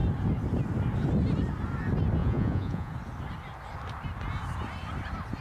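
Outdoor field ambience: a dense low rumble, typical of wind on the microphone, that eases about halfway through, with faint short calls in the distance.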